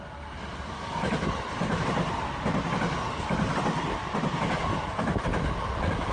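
JR West 289 series limited-express electric train passing along the platform, its wheels clacking rhythmically over the rail joints under a steady rumble. It gets much louder about a second in as the cars come alongside.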